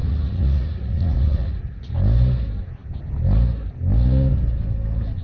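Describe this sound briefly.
Suzuki Jimny's engine revving in repeated surges under load as it crawls over rocks, rising and falling in pitch several times, with a few knocks in between.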